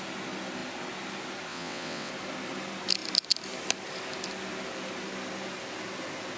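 Steady hum and hiss of room noise, with a quick cluster of about four sharp clicks a little over two and a half seconds in.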